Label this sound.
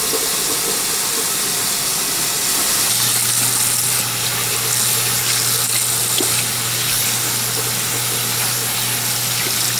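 faucet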